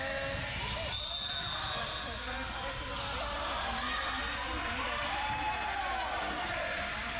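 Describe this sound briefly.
A basketball bouncing on a hardwood gym floor during play, under a continuous hubbub of indistinct voices in a large, echoing gym.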